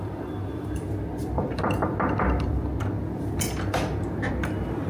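Clicks and knocks of handling, a quick cluster of sharp knocks about one and a half seconds in and a few single clicks later, as a door knob is turned and the door swung open, over a low steady room hum.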